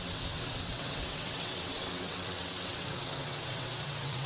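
Turboprop airliner's engines running steadily: a constant low drone with a high hiss over it.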